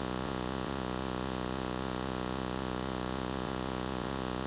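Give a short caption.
Steady electrical mains hum with a buzz of many overtones on the audio line.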